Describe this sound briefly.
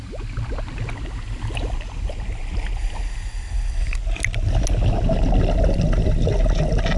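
Water lapping and splashing at the surface with small clicks.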